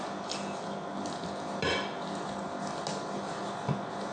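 Tableware knocking: one sharp clink of a dish about two seconds in, then two lighter taps, over a steady background hum.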